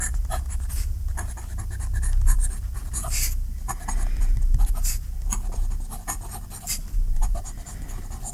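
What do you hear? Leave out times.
Kaweco Sport Classic fountain pen with a broad nib writing on paper: faint, scratchy strokes that come and go as words are written. The writer feels the nib catching on the paper, which he finds unusual.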